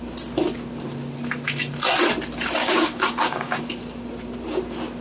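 Bicycle rack parts and tools being handled during disassembly: a run of small clicks, rattles and short scrapes, busiest and loudest in the middle.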